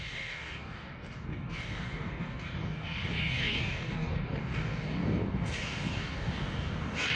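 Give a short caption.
Norfolk Southern diesel locomotives running light past at close range.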